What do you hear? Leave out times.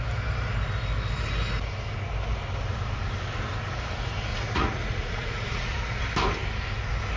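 Heavy dump truck's diesel engine running steadily while its tipper bed is raised to unload soil and rock.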